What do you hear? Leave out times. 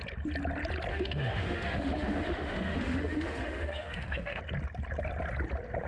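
Stream water rushing and gurgling, heard through a camera held underwater among the stream-bed stones, with a heavy low rumble.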